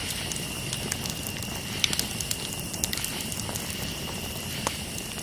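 Crackling campfire ambience: a faint steady low rumble with scattered small pops, and a thin steady high tone held underneath.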